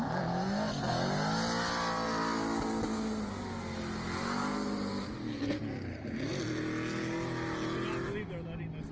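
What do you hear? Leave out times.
Drift car sliding through a corner, its engine revving up and falling back several times, with tyre squeal and hiss over it.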